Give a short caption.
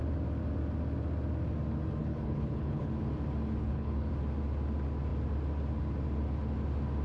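Aquila A210 light aircraft's Rotax four-cylinder engine and propeller running in flight, a loud steady drone.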